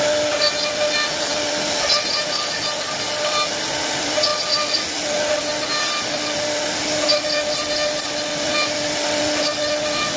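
CNC wood-carving router running, its spindle giving a steady pitched whine over a continuous rush of cutting noise. The whine weakens and returns a few times.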